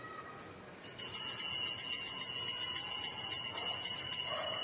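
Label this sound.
altar bell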